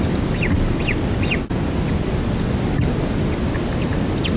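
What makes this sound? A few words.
bird chick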